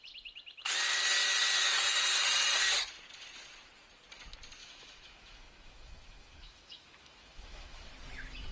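Cordless drill running steadily for about two seconds, boring a hole through black poly pipe, just after a brief run of rapid clicks. Low rumbling noise comes in the second half.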